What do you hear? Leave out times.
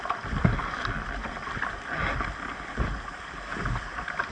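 Whitewater rushing and splashing against a canoe running rapids, with frequent short low thumps.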